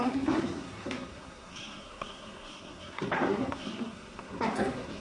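A kitten scrambling over a wooden chair and a sisal-rope scratching post: scuffles, scrapes and light knocks in short bursts, about half a second in, around three seconds in and again near the end.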